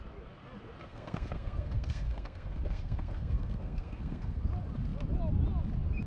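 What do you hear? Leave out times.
Football linemen engaging in a one-on-one blocking drill: cleats pounding the grass and short knocks of pads colliding, over a steady low rumble.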